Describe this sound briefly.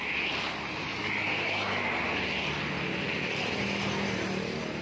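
A motor vehicle passing by.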